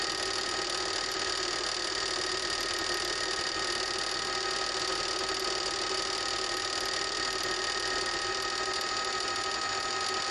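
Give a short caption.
Steady news-helicopter cabin noise: a whine holding several fixed pitches over an even hiss, unchanging throughout.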